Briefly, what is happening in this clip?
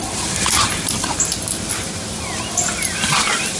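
Young German Shepherd-type dog giving short whimpering and yipping cries scattered through, with sharp clicks here and there.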